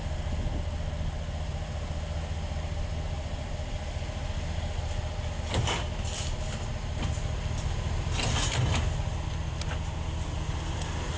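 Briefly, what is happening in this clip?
Hyundai hatchback's engine running at low speed as the car creeps up steel ramps onto a tow dolly.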